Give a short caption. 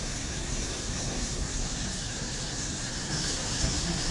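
Water rushing over small rock cascades into a pool: a loud, steady sound of falling and churning water, with wind buffeting the microphone in a low rumble.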